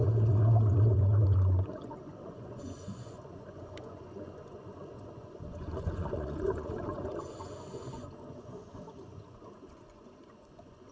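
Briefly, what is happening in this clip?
Scuba diver breathing through a regulator underwater: gurgling bubble rushes from exhalations.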